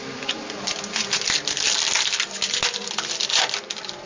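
A trading-card pack's foil wrapper being torn open and crinkled by hand: a run of crackling and sharp crinkles lasting about three seconds.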